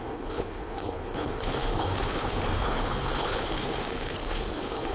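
Stick (MMA) welding arc from a Weldinger MEW 201 SYN ECO inverter welder set to 50 A. A few taps as the electrode is struck, then from about a second and a half in a steady crackling hiss as the arc burns.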